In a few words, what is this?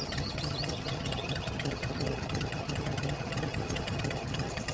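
engine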